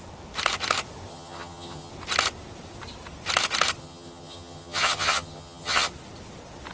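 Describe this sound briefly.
Pileated woodpecker chiselling into a tree trunk, digging a cavity after carpenter ants.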